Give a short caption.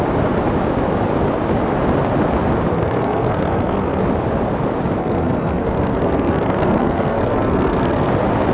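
Steady rush of airflow over the onboard camera's microphone of a model glider in flight, an even noise with no motor note.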